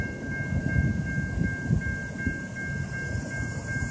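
A CSX intermodal freight train led by a GE C40-8W diesel locomotive approaching from a distance: a low, uneven rumble, with a steady high two-note tone held throughout.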